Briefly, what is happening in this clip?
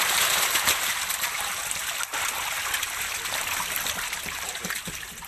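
Water splashing and churning as a dense crowd of catfish thrash in shallow water.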